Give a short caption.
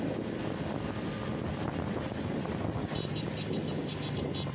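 Several farm tractors' diesel engines running together as a convoy moves slowly along the road.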